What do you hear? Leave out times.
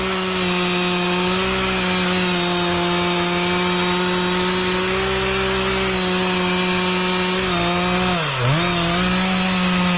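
Chainsaw held at full throttle, cutting steadily through mahogany wood. Its engine note stays even.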